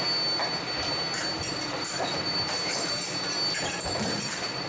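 Din of a busy fencing hall: a steady loud rush with a thin constant high whine, over which come scattered light clicks and short high scrapes from sabre blades and shoes on the strips.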